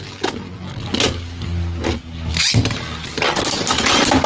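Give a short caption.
Beyblade spinning tops launched one after the other into a plastic stadium.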